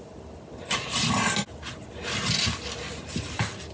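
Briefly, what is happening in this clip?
Chef's knife sawing through a stiff slab of dried salt cod on a plastic cutting board: rasping, scraping strokes, with a few sharp clicks of the blade against the board.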